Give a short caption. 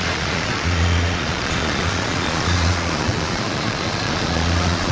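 Strong wind buffeting a phone's microphone, irregular low rumbles over a steady rushing hiss of wind and surf.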